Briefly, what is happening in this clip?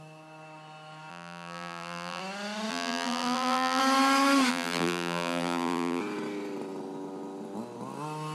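An HPI Baja 5SC RC truck's small two-stroke gas engine revving up and down again and again as the truck is driven. It is loudest in three long pulls.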